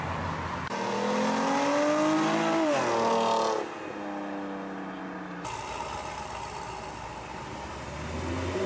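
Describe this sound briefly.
Sports-car engines accelerating away in a string of short clips cut together, their pitch climbing as they rev.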